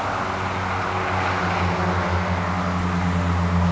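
Chevrolet 454 big-block V8 with throttle-body fuel injection, idling steadily, growing a little louder about halfway through.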